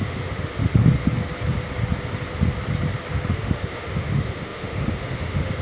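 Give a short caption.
An electric fan running steadily, a whirring noise with a constant hum, with irregular low rumbling buffets underneath.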